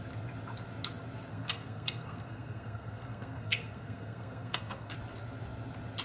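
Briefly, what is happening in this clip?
Close-up eating sounds: chewing with sharp, wet mouth clicks and lip smacks at irregular intervals, over a low steady hum.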